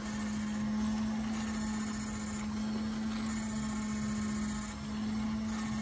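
Battery-powered electrofishing shocker running: a steady electrical hum on one pitch, with a faint hiss over it.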